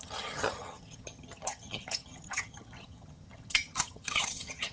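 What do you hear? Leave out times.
A person chewing a mouthful of rice and chicken curry close to the microphone, with many irregular sharp crunches and mouth clicks.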